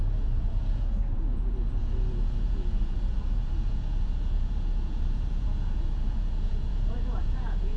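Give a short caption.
Steady low engine and road rumble of a double-decker bus heard from its upper deck.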